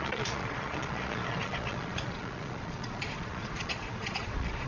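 A few small metallic clicks and light scraping from hand work at a pit bike engine's cylinder head, as the valve clearances are checked with a feeler gauge.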